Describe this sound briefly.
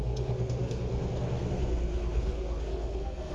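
Passenger ferry's engine running steadily under way, a low, even hum over a deep rumble.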